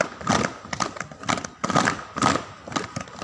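A group doing jumping jacks in unison: sharp claps and landings in a steady beat, about two a second.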